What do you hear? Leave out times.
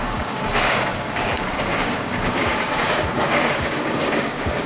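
Fuji Paudal Dome Gran twin-screw extrusion granulator running empty, its feed screws turning in the open hopper with a steady mechanical clatter and irregular clicks.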